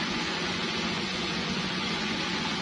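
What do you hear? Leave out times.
A running motor droning steadily, with a low hum under a dense rushing noise.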